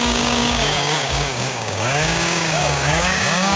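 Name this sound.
chainsaw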